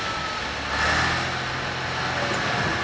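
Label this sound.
car engine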